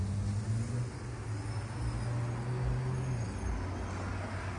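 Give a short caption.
A motor vehicle engine running over steady traffic rumble.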